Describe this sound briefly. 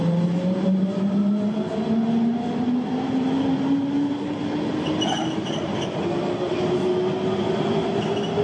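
Siemens Cityval driverless metro train pulling away from a station and accelerating into a tunnel, heard from inside the train.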